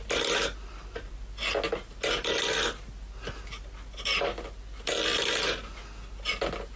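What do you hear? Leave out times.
A stainless steel pet bowl knocked about by a cat's paw on a wooden floor, clattering in about six short bursts.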